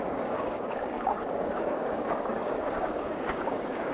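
Steady rushing water noise, an underwater ambience with a few faint ticks and bubbles.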